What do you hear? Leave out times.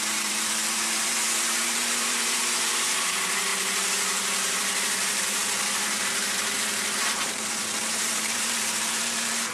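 Two cars racing side by side at speed, heard from inside one car's cabin.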